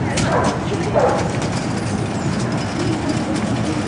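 A dog gives two short yelps, about half a second and a second in, the second the louder, over the steady murmur of an outdoor crowd.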